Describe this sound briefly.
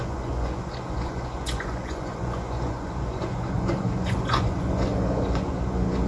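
A person chewing food close to the microphone.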